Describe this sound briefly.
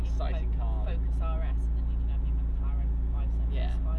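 A man and a woman talking over the steady low rumble of a McLaren 570S Spider on the move with its roof down.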